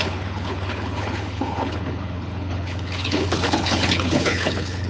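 Side-by-side buggy engine running at a steady drone as it pushes through scrub, with branches brushing and crackling against the front rack and body, thickest about three to four and a half seconds in.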